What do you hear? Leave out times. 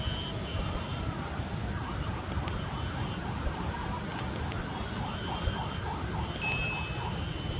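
Muddy flash-flood water rushing down a wadi: a loud, steady roar with a heavy low rumble. A high steady tone comes and goes over it several times.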